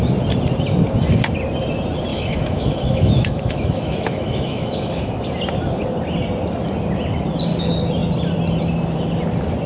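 Many birds singing and calling at once, a busy chorus of short chirps and whistles, over a steady low outdoor rumble. A couple of sharp clicks stand out, about one and three seconds in.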